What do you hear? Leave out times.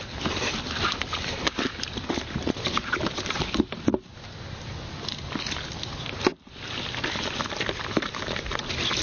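Hands rubbing and kneading a wet spice paste into the skin of a whole raw duck: a busy run of wet squelches, smacks and rustles.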